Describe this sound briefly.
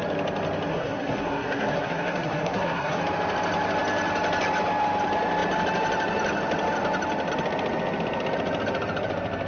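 Tracked armoured vehicle driving over dirt.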